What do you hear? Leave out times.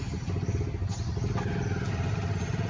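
A motor vehicle engine running steadily.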